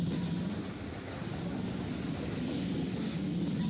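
Freight train cars rolling past steadily on the rails.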